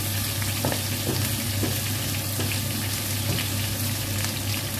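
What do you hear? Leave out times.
Chicken pieces sizzling steadily in hot oil in a frying pan with garlic and ginger, stirred and scraped with a wooden spatula.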